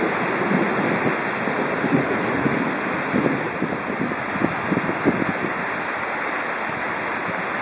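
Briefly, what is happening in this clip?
Strong thunderstorm gusts, over 40 km/h, rushing through tall poplar trees as a steady roar.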